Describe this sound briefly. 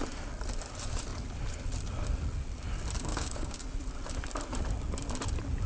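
Mountain bike rolling fast along dirt singletrack, its tyres crunching over dry fallen leaves with frequent irregular crackles and rattles, under a steady low rumble of wind on the microphone.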